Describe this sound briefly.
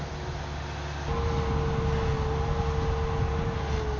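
Heavy equipment engines running steadily.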